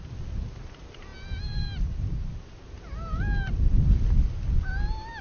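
An animal calling three times: short, rising, clear-pitched cries about a second and a half apart, over a low rumble.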